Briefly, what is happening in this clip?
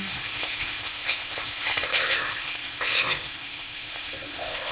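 Chicken thighs with onions and sweet peppers sizzling in a frying pan over a wood fire.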